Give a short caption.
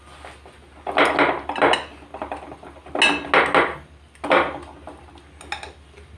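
Wire whisk beating a thick batter in a glass bowl.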